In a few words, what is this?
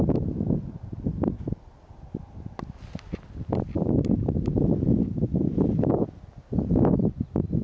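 wind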